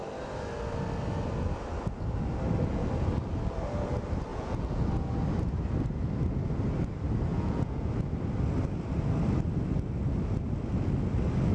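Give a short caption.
Wind rushing over the microphone of a scooter rider's helmet camera while riding, with engine and road drone underneath.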